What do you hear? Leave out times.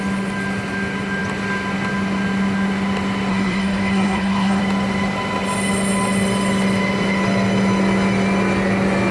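3000 class diesel railcar drawing into the platform and standing with its engine running, a steady low drone.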